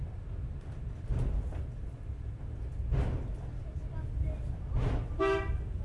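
Takao-san funicular cable car running uphill, heard from inside the cabin: a steady low rumble from the car on its rails, with a regular knock about every two seconds. A short pitched tone sounds just before the end.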